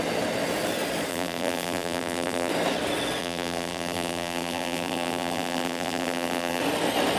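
An iRobot Roomba 535 robot vacuum running on carpet, its vacuum motor and brushes giving a steady whir as it works over scattered rice and sugar. Its Dirt Detect has tripped, so it is spot-cleaning the dirty patch.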